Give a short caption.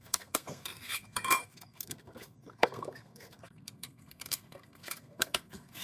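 Metal hand tools clinking and tapping against the steel valve springs and rocker arm assembly of an R190 diesel engine's cylinder head as it is fitted and tightened.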